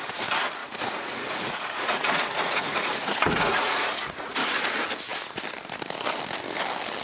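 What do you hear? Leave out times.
Footsteps crunching on a snow-covered trail at a running pace.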